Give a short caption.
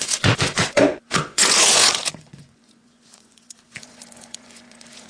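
A run of separate close-up food-handling sounds: raw pork belly slices being slapped, peeled and laid on a wooden cutting board.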